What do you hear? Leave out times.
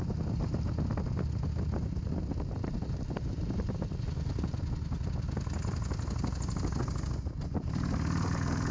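Motorcycle engine running steadily at road speed, with wind and road rush on the microphone.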